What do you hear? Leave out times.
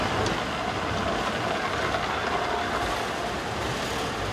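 Funicular railway car running along its track: a steady rolling rumble and rattle of wheels on rail, with a faint whine.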